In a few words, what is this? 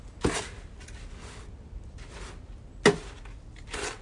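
concrete mixing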